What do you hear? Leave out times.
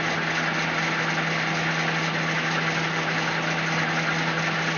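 Saturn microwave oven running on high power with its outer casing off: a steady electrical hum.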